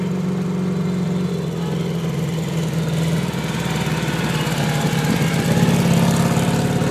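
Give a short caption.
Sidecar motorcycle engine running as the outfit circles.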